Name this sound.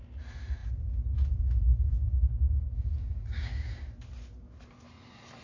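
low rumble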